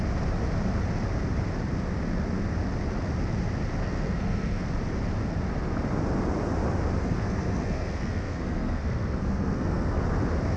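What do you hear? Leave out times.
Airflow from hang glider flight rushing over a wing-mounted camera's microphone: a loud, steady wind rumble heaviest in the low end.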